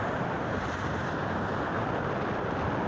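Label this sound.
wind noise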